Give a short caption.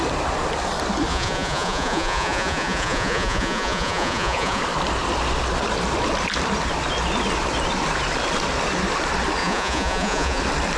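A small, fast-running stream rushing steadily over stones.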